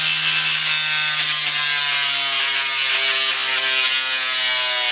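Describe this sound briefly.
Angle grinder with a homemade cardboard cutting disc running at full speed, the disc cutting through a thin wooden slat: a steady motor whine over a hissing rasp.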